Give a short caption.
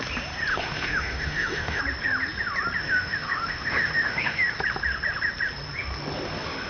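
A bird calling.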